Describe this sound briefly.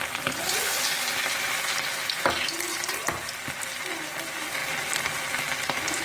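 Pakora batter deep-frying in hot oil in an iron kadhai: a steady sizzle with many fine crackles.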